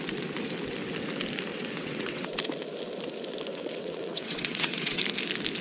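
Trout fillets and onion frying in butter and olive oil in a nonstick pan, a steady sizzle with fine crackling that grows denser near the end.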